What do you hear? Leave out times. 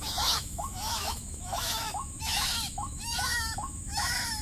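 White-breasted waterhen (ruak-ruak) calls, the lure call used for trapping.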